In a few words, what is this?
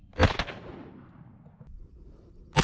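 shotgun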